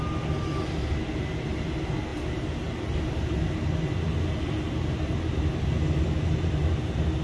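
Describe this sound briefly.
Streetcar running, heard from inside the car: a steady low rumble.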